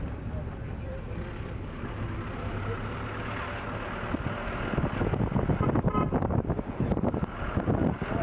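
Steady engine and road rumble heard from inside a moving car. From about five seconds in it turns louder and uneven, with irregular buffeting over the rumble.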